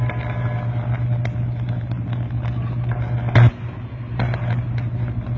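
High-voltage power line arcing at the top of a utility pole: a fault arc giving a steady loud buzz. About three and a half seconds in comes a sharp crack, after which the buzz drops away for under a second and then starts again.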